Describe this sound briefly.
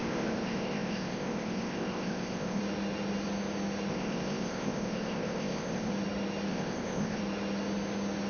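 CNC milling machine running, its spindle milling a metal pattern block: a steady machine drone with a constant low hum.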